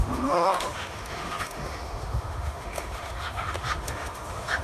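Small terrier jumping again and again at a rope swing: irregular thuds and light knocks of its paws landing on dry dirt, the loudest thud just after the start. A short wavering dog vocalisation comes in the first second.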